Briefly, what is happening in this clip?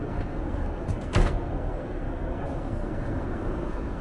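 Steady in-flight cabin noise of a Boeing 777-300ER: an even rush of air and engines.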